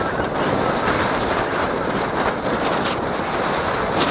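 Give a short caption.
Wind buffeting a body-worn camera's microphone in steady gusty rushes, with irregular rustling and crunching of footsteps across a stubble field.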